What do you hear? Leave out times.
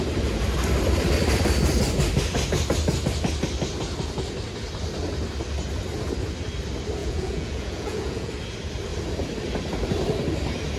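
Loaded CSX coal train's open-top hopper cars rolling past fast: a continuous heavy rumble and rattle of steel wheels clattering over the rail joints, swelling louder several times as cars go by.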